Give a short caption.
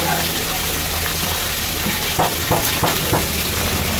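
Hot oil sizzling steadily as vegetable donut batter fries.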